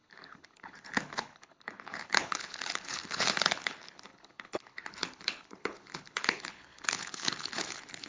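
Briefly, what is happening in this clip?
Brown packing tape and foam wrapping on a parcel being cut open with scissors and torn apart, with crinkling and tearing of the plastic tape and foam.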